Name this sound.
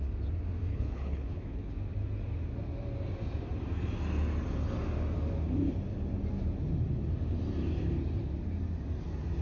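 traffic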